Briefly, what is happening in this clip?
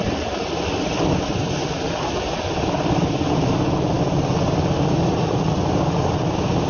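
Helicopter hovering overhead with a long-line load, its rotor and engines running loud and steady.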